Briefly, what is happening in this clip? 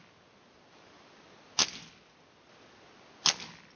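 A Benjamin Marauder .25 caliber precharged pneumatic air rifle firing pellets into a paper target.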